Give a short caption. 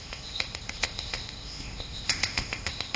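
Plastic snack packet crinkling and crackling in a dog's mouth as it carries and chews it, in quick, irregular clicks that go on almost throughout.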